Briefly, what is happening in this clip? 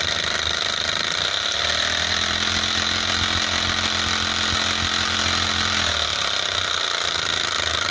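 Enjomor gas-fired Ross-yoke Stirling engine model with its lighter-gas burner hissing steadily under the hot cylinder.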